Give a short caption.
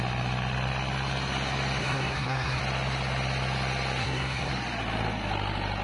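Mahindra Arjun tractor's diesel engine running under load as it pulls a trolley heaped with mud.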